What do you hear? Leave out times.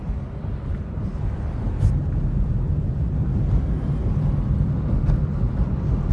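Steady road and engine rumble inside a moving car's cabin.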